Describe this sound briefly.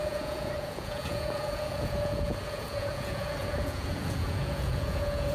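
Zürich Cobra low-floor tram passing slowly on a curve: a low running rumble with a steady mid-pitched whine.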